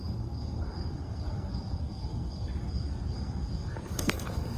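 A cricket chirping faintly and evenly, about two to three high chirps a second, over a low outdoor rumble. The chirps stop near the end, and a few sharp clicks follow.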